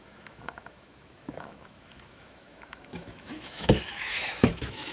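A few faint scattered ticks, then about three and a half seconds in, rustling and crinkling of packaging as hands rummage in a cardboard shipping box, with two dull thumps.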